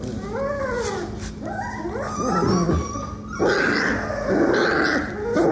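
Month-old American pit bull terrier puppies whining in short rising-and-falling cries. From about halfway, louder rough play growls come in bursts about a second apart as a puppy mouths a hand.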